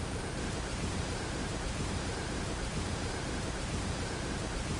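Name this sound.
ambient noise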